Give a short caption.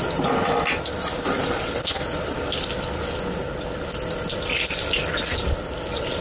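Plastic wrap crackling and rustling as it is peeled off a dye-soaked tie-dye bundle.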